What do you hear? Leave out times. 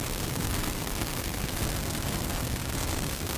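Steady even hiss with a faint low hum underneath.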